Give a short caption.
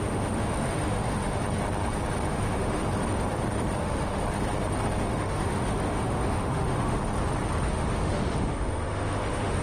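Search-and-rescue helicopter, an AgustaWestland AW139, hovering.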